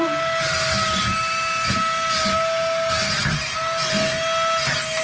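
Suction fan of a remote-control wall-climbing toy car running with a steady high whine. A short falling cry sounds over it at the start, and a sharp click comes about three and a half seconds in.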